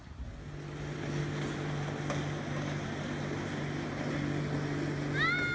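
Pontoon boat's motor running steadily as it cruises past on the lake, a low even hum over wind and water noise. A short rising whistle-like call sounds near the end.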